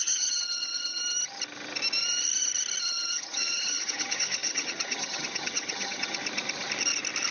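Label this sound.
lathe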